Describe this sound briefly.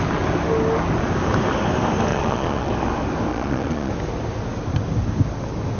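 Wind buffeting the microphone.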